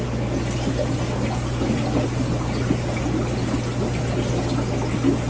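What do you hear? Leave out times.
Large overflow aquarium running: water bubbling and trickling steadily over a constant low hum.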